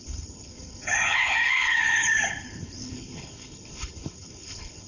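A rooster crowing once, about a second in, the call lasting about a second and a half.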